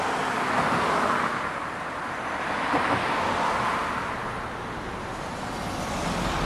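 Street traffic: cars passing one after another, the tyre and engine noise swelling and fading twice. A low engine rumble comes in near the end.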